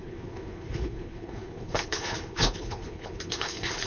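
Trading cards and a foil card pack being handled: a few light clicks and rustles about two seconds in and again near the end, over a low steady hum.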